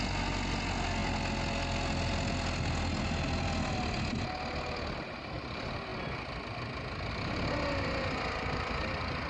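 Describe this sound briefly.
Massey Ferguson 375 tractor's four-cylinder diesel engine running under load while its front blade pushes soil.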